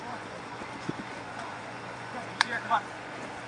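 Open-field ambience with a steady low hiss and faint, distant shouts from players. A single sharp click comes about two-thirds of the way through, and a couple of soft knocks come a little after one second.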